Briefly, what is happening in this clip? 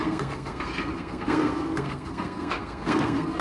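Bucyrus-Erie 22W cable tool rig drilling.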